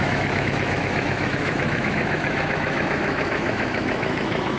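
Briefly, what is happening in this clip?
Concrete mixer truck idling, its diesel engine giving a steady low running sound.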